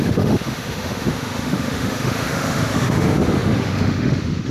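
Wind buffeting the microphone in irregular gusts, a loud low rumble, over a steady hiss that swells around the middle.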